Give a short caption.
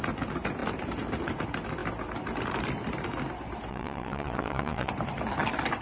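Fireworks going off without a break: a dense stream of rapid cracks and pops over a continuous low rumble.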